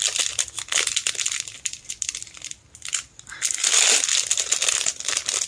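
Small clear plastic jewelry bag crinkling and rustling as fingers work it open, in uneven bursts, loudest about three and a half seconds in.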